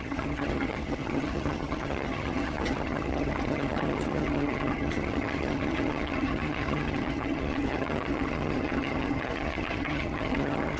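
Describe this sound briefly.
Mountain bike rolling along a dirt trail: steady tyre noise on loose dirt and gravel, with constant clicking and rattling from the bike over the bumps.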